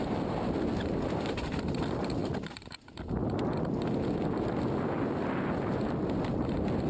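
Wind buffeting the microphone and tyres rumbling over a gravel forest trail as a mountain bike descends at speed, with scattered knocks and rattles from the bike on rough ground. The noise drops out sharply for about half a second a little past two and a half seconds in.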